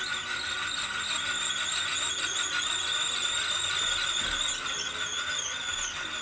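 A wooden dowel spun fast in a drill chuck and pressed against a wooden block, giving a steady high-pitched friction whine that wavers slightly: an attempt to make fire by friction.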